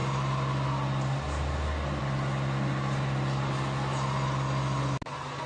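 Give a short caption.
Hot water extraction carpet-cleaning machine running steadily, its vacuum hose and hand tool sucking with a constant hum and hiss.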